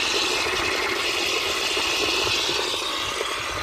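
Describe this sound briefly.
Cast-iron toilet cistern refilling through its W & J Lawley high-pressure brass float valve, with a steady hiss and splash of water jetting into the tank.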